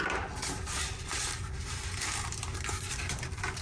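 Cardboard box and clear plastic wrapping crinkling and rustling as a small clock is unpacked by hand. Irregular crackles run throughout, with the loudest one just after the start.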